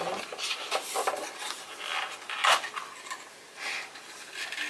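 A small cardboard box and its inner packaging being handled and opened by hand: rustling, rubbing and light taps of card as a small plastic device is lifted out, with one sharp knock a little past halfway.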